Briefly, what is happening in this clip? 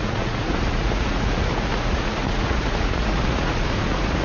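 Steady hiss of an old film soundtrack.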